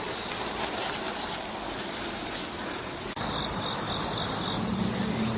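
Steady outdoor background with insects chirring. About three and a half seconds in the sound cuts abruptly, and a steadier high insect drone follows.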